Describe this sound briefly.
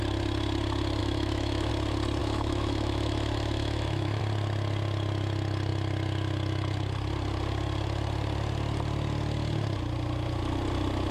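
Motorcycle engine running at a steady riding pace.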